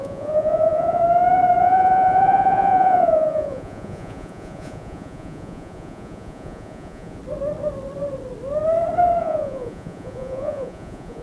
Soundscapes > Other
Wind from Inside Tent